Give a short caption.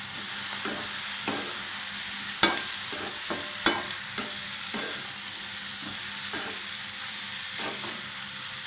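Boiled potato pieces sizzling in oil in a non-stick pan while a steel spoon stirs them, with irregular clicks and scrapes of the spoon against the pan.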